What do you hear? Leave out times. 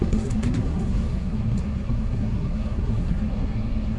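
Tractor engine running steadily with a low drone, heard from inside the cab while it pulls a boom sprayer across the field. Four sharp knocks stand out over it.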